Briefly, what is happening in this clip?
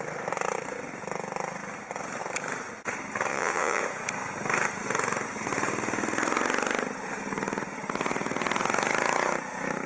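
Classic trials motorcycle engines running at low speed, the throttle opened and closed in short bursts as the bikes climb over rocks and roots. The sound changes abruptly a couple of times as it switches from one bike to another.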